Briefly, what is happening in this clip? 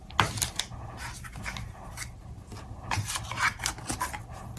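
Paper and cardboard packaging handled by hand: a cardboard box is opened and set down with a couple of sharp knocks, tissue paper rustles, and printed cards are shuffled.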